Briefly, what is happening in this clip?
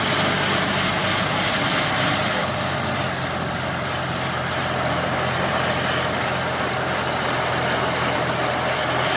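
Rice combine harvester running steadily at work while unloading grain through its auger. A high whine sits over the engine.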